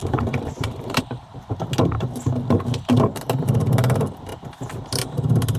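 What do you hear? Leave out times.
Precision screwdriver working small screws out of an HP Pavilion laptop's bottom case. The laptop is handled and shifted on the table, giving irregular clicks, knocks and rubbing noises.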